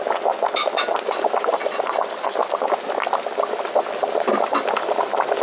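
A pot of fish soup at a hard boil: a rapid, irregular popping and bubbling of broth. Two sharper clicks come about half a second in.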